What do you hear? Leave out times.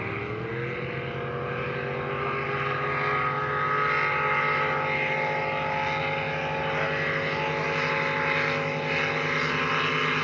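Racing powerboat engines running at high revs.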